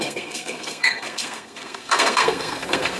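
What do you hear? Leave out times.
Metal dishes, a colander and a tray knocking and clinking as they are washed by hand in basins.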